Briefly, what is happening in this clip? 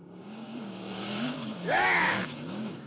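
Sand buggy engine revving under load as it climbs a dune.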